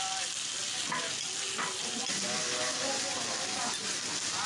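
Beef steaks and garlic slices sizzling steadily on a teppanyaki steel griddle. Four sharp clicks come between about a half and two seconds in.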